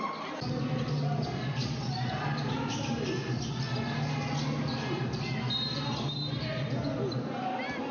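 Basketball game sounds: the ball bouncing on the hard court among players' and spectators' shouts and chatter, over a steady low hum. A brief high tone sounds near the end.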